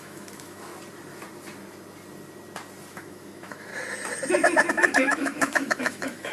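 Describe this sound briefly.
A few faint taps.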